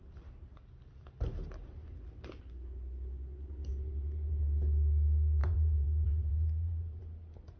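Thick, mud-like slime being pressed, folded and poked by hand: soft squishing with a few sharp clicks as air pockets pop. A low rumble swells up through the middle and fades again.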